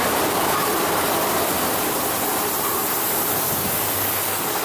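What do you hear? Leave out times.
Mine-train roller coaster running along its track.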